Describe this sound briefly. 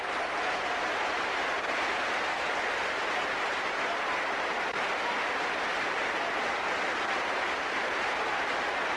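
Steady applause from a large arena crowd, holding at an even level with no swells or breaks.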